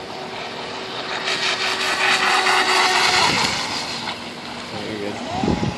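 Pro Boat Formula Fastech RC boat with a brushless motor and plastic Octura propeller running at speed across a pond: a whine and hiss of spray that builds about one and a half seconds in, is loudest for a couple of seconds, then fades as the boat moves away.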